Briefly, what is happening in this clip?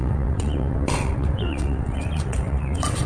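Pickleball paddles hitting the hard plastic ball back and forth in a rally: several short, sharp pocks.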